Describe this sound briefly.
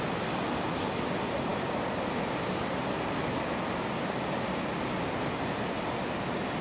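River water rushing through open sluice gates, a steady, unbroken wash of noise.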